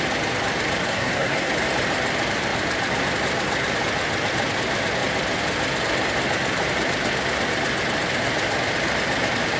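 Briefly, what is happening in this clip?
Chevrolet pickup truck engine idling steadily.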